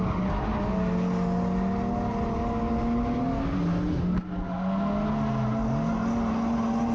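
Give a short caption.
Drift car's engine heard from inside the cabin, revving up and down continuously through a drift run.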